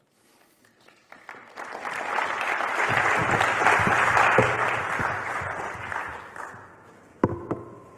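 Audience applause that starts about two seconds in, swells, and fades away by about seven seconds. A single sharp thump follows shortly after.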